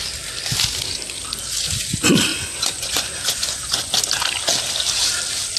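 Dry grass and reeds rustling and crackling close by, with scattered sharp clicks and one louder knock about two seconds in.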